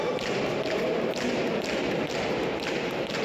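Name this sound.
knocking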